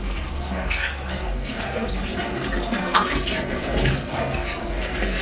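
Tap water running into a bathroom sink, with irregular splashing as a face is rinsed during cleansing.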